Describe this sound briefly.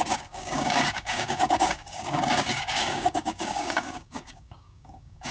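Pencil scratching on paper as a plastic spiral-art gear is rolled around its toothed plastic ring, with a quick run of small scrapes and clicks.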